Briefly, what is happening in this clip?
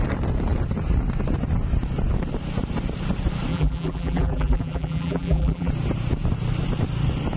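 Mitsubishi light truck running as it drives along the street, a steady engine and road noise heavily buffeted by wind on the microphone.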